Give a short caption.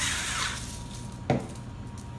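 Battery-powered electric salt-and-pepper grinder running in two spells, with a high motor whine over the gritty hiss of grinding.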